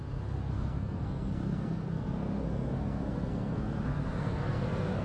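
Steady rush of wind and road noise on the microphone of a moving e-bike, heaviest in the low end, with motor traffic running alongside on the road.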